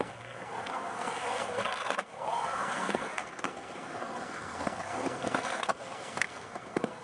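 Skateboard wheels rolling over the concrete of a skatepark bowl, with sharp clacks of the board and trucks, several of them near the end.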